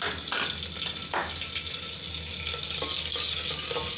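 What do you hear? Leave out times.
Whole spices and chillies sizzling in hot oil and ghee in an aluminium pressure cooker, stirred with a wooden spatula.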